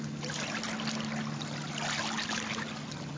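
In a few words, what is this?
waves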